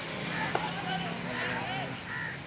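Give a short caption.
Voices calling across an open cricket ground, with sharp cracks of ball on cricket bat.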